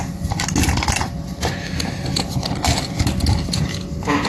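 Small plastic and metal parts clicking and knocking as a plastic projector housing is handled and its motor and LED board assembly is worked out of it. The clicks are irregular, with the loudest about three-quarters of a second in.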